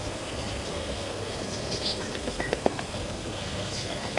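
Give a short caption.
Wetland birds calling.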